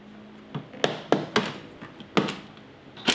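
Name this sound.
power tool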